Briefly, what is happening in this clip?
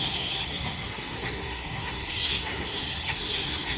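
Outdoor savanna ambience: a steady high insect drone, with many small birds chirping and twittering on and off throughout over a faint low background hiss.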